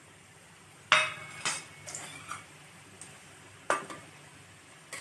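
Stainless-steel plate knocking and clinking against the rim of a kadai of hot oil as murukku is slid off it for frying: a handful of sharp metallic knocks, the loudest about a second in and another just before the fourth second.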